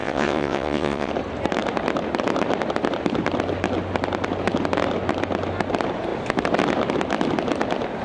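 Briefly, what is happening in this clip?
Fireworks display in a dense barrage.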